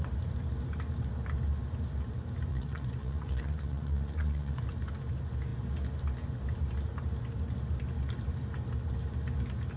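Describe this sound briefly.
A steady low hum.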